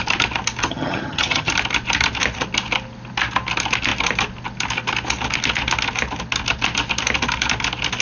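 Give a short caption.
Fast touch-typing, about 60 words a minute, on a 1992 Chicony 5191 keyboard with vintage Cherry MX Blue clicky switches and thin ABS keycaps: a dense, continuous clatter of sharp keystroke clicks, broken by a few short pauses.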